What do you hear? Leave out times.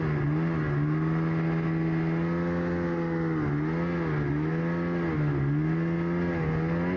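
Snowmobile engine working hard through deep powder, its revs rising and falling continuously with the throttle.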